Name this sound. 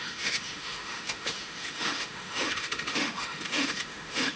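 rooster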